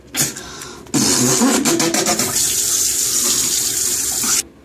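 Bathroom sink faucet running full into a soapy basin for about three and a half seconds, then shut off suddenly.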